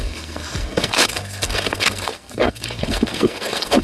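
Handling sounds from a nylon backpack and a steel ruck plate: fabric rustling with a few short, sharp knocks and scrapes, the loudest about a second in and another about two seconds in.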